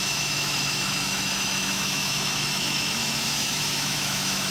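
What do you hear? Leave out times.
Belt grinder running while a knife blade made from annealed farrier's-rasp steel is ground freehand against the belt to form the bevel. It is a steady grinding noise with a motor hum and a high whine.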